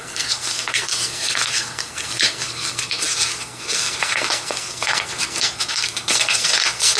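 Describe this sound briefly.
A small Easy-Bake chocolate dip mix packet crinkling and rustling as it is handled, opened and emptied.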